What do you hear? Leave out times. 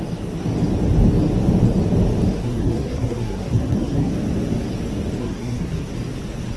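Thunder rumbling low and deep in long rolling waves.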